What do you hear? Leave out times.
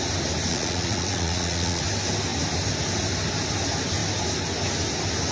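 Steady rush of a shallow river running over a stony bed, an even noise without breaks.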